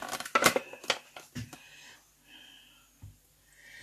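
Handling noises around a glass jar in a kitchen: a few sharp clicks and knocks in the first two seconds, then faint rustling and one soft knock near the end.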